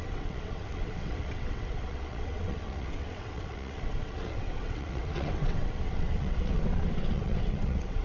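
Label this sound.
vehicle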